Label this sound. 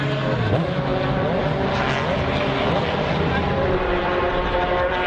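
race car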